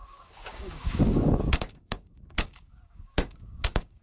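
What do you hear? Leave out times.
Shotguns firing a fast volley at incoming snow geese.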